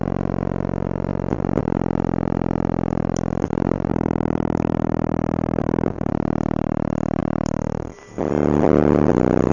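Car engine running at steady revs with road noise, heard from inside the cabin while driving, with a few light knocks. About seven and a half seconds in it drops away briefly and a louder, changing sound takes over.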